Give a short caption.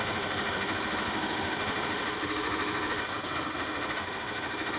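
Milling machine spindle running steadily as an end mill cuts a recess into a cast iron piston, which is turned slowly on a rotary table under the cutter. The motor gives a steady whine, with the scratchy noise of the cut over it.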